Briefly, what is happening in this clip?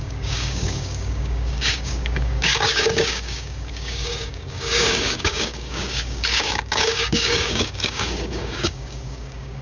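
Thick, week-old freezer frost being scraped and scooped out in repeated long, gritty strokes, over a low steady hum.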